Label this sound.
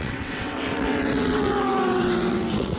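aircraft engine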